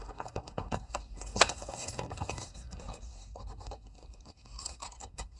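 Scissors snipping off excess clear adhesive tape along the edge of a sheet of paper: a run of small, sharp cuts, the sharpest about one and a half seconds in.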